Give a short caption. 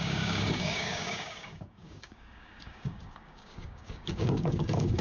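Thuds, knocks and scraping as a curved cut-out piece of the transom's motor opening is handled and fitted back against the opening.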